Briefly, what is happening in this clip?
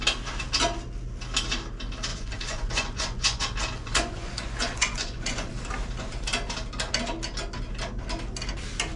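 Metal tools and espresso-machine pipe fittings clinking and clicking as a pipe is fitted and its fittings are tightened with an adjustable wrench, in many short irregular taps. A steady low hum runs underneath.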